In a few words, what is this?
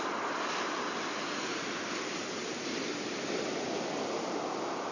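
ocean waves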